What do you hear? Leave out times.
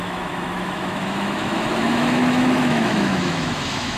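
Freightliner Cascadia 125 tractor's diesel engine pulling as the truck drives up and past.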